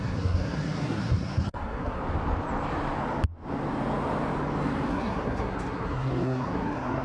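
Steady road traffic noise from passing cars, with some low rumbles of handling or footsteps early on, broken abruptly three times.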